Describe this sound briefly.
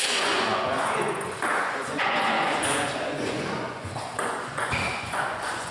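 Table tennis balls clicking off bats and table in short irregular hits, with people talking between them.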